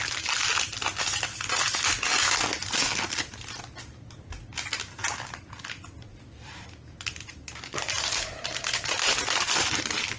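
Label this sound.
card pack wrapper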